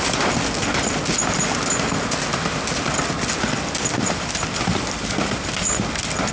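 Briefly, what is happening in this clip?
Hoofbeats of a horse cantering loose on a sand arena, a running series of quick thuds.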